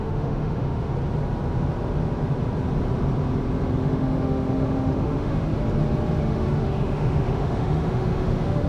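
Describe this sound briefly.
Interior noise of a Ferrari F12berlinetta cruising at speed on a motorway: a steady low rumble of road and engine, with faint V12 engine tones drifting slowly up and down in pitch.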